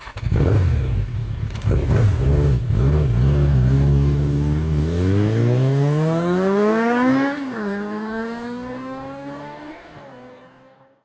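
Ducati Multistrada V4S motorcycle's V4 engine revved in a few short blips, then accelerating hard with its pitch rising, dropping at a gear change about seven seconds in and again about a second before it fades out.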